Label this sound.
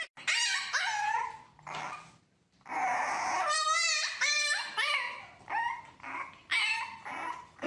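dog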